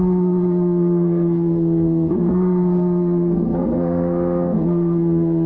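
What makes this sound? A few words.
motorcycle exhaust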